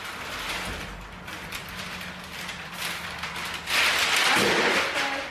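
Rustling and scraping as storage things are shuffled and dragged about in an attic overhead, with a louder rumbling scrape from about four seconds in that eases off near the end.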